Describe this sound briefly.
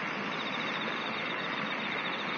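A chorus of night insects singing.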